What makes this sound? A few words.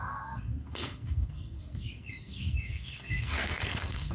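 crow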